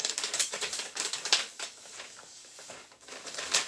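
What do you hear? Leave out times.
Packaging handled while unpacking a box.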